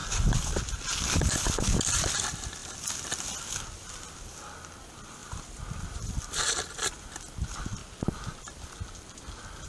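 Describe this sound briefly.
Dry bracken rustling faintly.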